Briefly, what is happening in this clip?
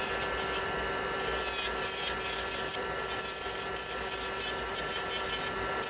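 Electric nail drill (e-file) with a small bit grinding gel from around rhinestone parts on a fingernail: short stop-start bursts of high, hissing grinding over the motor's steady whine.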